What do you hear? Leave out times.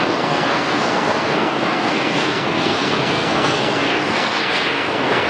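Blue Impulse Kawasaki T-4 jet trainers flying past in formation, their twin turbofan engines making a steady, loud jet rush.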